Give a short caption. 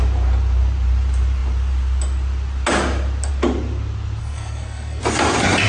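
Hand-cranked 1922 Mack AB truck engine catching and running with a low steady rumble.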